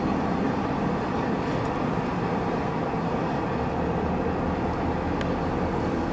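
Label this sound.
train horn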